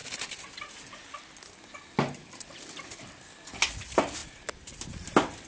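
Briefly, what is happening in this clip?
Light rustling and small ticks.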